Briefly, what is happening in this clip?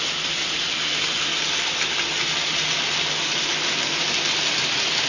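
N gauge model locomotive and wagons running on the layout's track.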